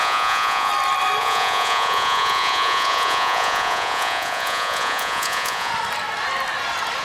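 Crowd of young spectators cheering and shouting after a point, many high voices overlapping, slowly dying down.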